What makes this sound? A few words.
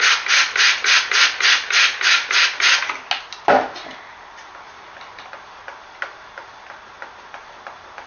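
spray bottle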